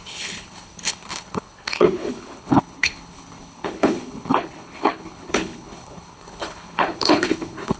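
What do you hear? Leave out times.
Wooden and plastic marble-run pieces being handled and stacked during assembly: scattered clicks and knocks as blocks are pressed together and set down on a hard table.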